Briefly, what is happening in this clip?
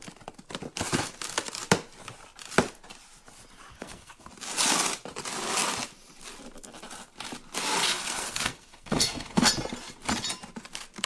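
Cardboard parts boxes being handled: flaps rubbing, scraping and crinkling in irregular bursts, with a few sharp knocks as metal brake parts are packed into them.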